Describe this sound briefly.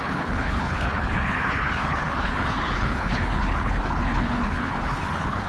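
Steady road noise of a car driving slowly along a paved road: tyre and engine sound with a low rumble, even in level throughout.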